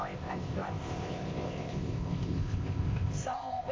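Steady low rumble of a horse-drawn buggy rolling along a paved road, heard from inside the carriage, with brief voices near the start and end.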